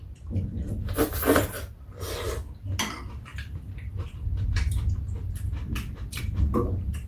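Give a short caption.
Metal chopsticks and spoons clicking and scraping against ceramic bowls during a meal of glass noodles, with scattered light clinks throughout.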